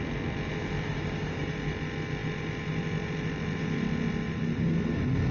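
Steady low electrical hum, growing a little louder near the end.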